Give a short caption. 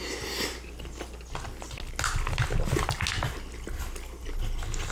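Close-miked chewing and wet mouth sounds of people eating soft breaded parmigiana in tomato sauce and melted cheese, with scattered sharp clicks.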